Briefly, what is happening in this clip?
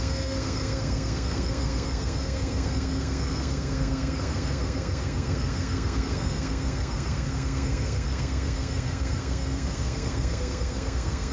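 Two Amtrak GE Genesis diesel-electric locomotives running while standing at the platform, heard up close. Their sound is a steady, loud low drone with a constant hum and a high whine over it.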